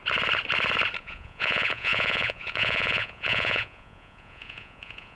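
Airsoft electric gun firing on full auto: six short bursts of rapid clicking shots within about three and a half seconds, followed by two fainter bursts near the end.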